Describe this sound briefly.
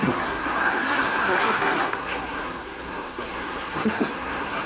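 Radio-controlled model cars running on a dirt track, their motor and tyre noise swelling and fading as they pass.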